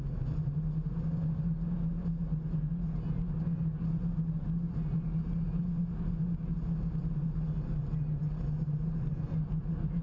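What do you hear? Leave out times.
Car driving at a steady speed on a paved road: a steady low drone of engine and tyre noise.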